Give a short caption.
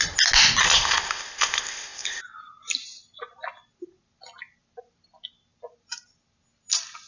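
A man drinking from a metal drink can.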